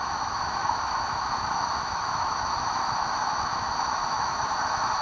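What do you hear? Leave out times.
Steady rushing of a woodland stream, with a thin steady high whine over it.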